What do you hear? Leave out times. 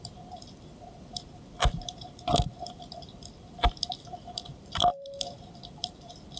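Underwater sound picked up through a 360 camera's dive housing on the seabed: scattered sharp clicks and crackles.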